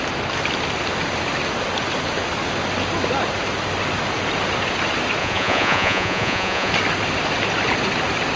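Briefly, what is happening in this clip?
River water flowing, a steady even rush from the current running over the shallows.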